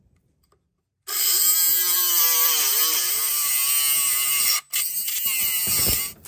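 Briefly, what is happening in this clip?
Dremel rotary tool with a cutoff wheel grinding through a metal chimney fitting, cutting the rivets and tack welds that hold its deck mount plate.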